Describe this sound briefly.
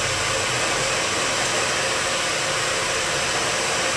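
Steady hiss of even background noise.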